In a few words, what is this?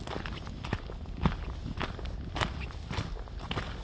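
footsteps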